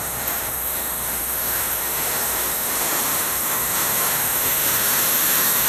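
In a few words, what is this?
stream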